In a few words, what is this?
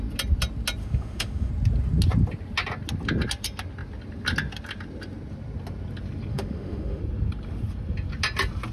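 ratchet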